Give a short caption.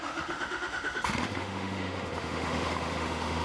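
Chevrolet Corvette C7 Z06's supercharged 6.2-litre LT4 V8 started for the first time through newly installed Kooks 2-inch headers and 3-inch X-pipe, exhaust in Tour mode.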